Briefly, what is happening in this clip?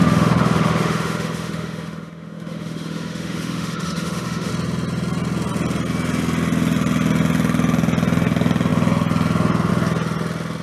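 Riding lawn mower engine running steadily.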